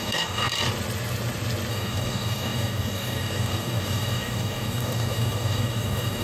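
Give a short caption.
A spatula stirring boiled potato pieces into a sizzling tomato masala in a kadhai.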